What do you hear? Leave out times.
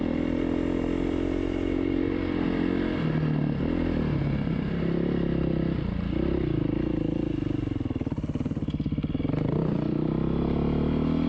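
Beta 390 RR-S dirt bike's four-stroke single-cylinder engine running under riding load, its pitch climbing with the throttle and falling off.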